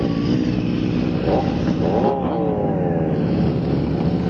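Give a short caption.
Sport motorcycle engines being revved.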